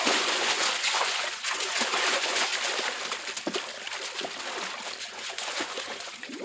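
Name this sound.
water splash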